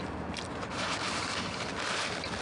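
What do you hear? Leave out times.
Close-miked eating sounds: small wet clicks of chewing and sucking food off the fingers.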